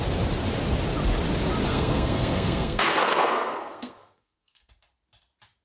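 A loud, rumbling wash of noise cuts off abruptly with a single sharp crack about two and a half seconds in. The crack's echo rings and dies away over about a second, followed by a few faint clicks.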